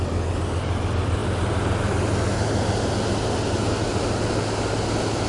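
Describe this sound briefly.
River water rushing steadily over a concrete weir, with a heavy low rumble underneath.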